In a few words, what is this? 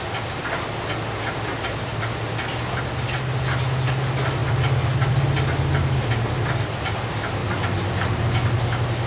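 clock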